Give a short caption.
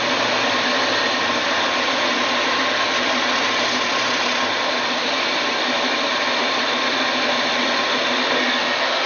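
Electric belt sander with an 80-grit belt running steadily while the butt of a wooden gunstock and its rubber recoil pad are ground and shaped against it.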